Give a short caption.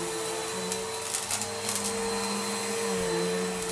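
Bissell bagless upright vacuum cleaner running on carpet, its steady motor whine shifting slightly in pitch with each push and pull stroke.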